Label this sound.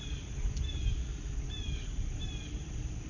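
bird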